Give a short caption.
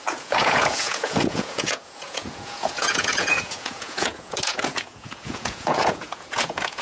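Irregular knocks, clatter and rustling of household items being handled and set down: plastic food boxes and metal tins put into a plywood kitchen unit on a van's wooden floor.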